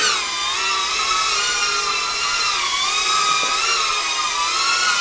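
Shendrones Squirt HD FPV drone's motors and propellers whining in flight, the pitch wavering up and down with the throttle.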